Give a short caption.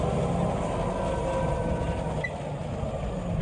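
Fendt Vario 724 tractor's diesel engine running steadily under load while ploughing.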